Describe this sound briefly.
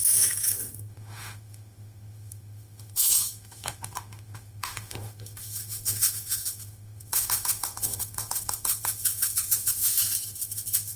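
Small plastic beads and buttons clicking and rattling against small glass bowls, with a plastic capsule container clicking as it is handled. The sounds come in clusters of sharp clicks and rattles with short pauses between. A low steady hum runs underneath.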